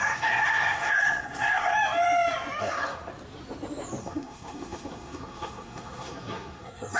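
Young Kelso gamecock crowing: one long crow of about three seconds that falls in pitch at its end, and a second crow starting near the end.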